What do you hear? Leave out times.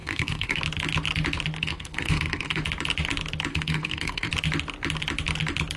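Fast, continuous two-handed typing on a Kaze TKL custom mechanical keyboard: Ultraglide linear switches, lubed with 205g0 and filmed, in an X-ring-mounted polycarbonate plate, with ABS keycaps. A dense, unbroken run of keystrokes with no pauses.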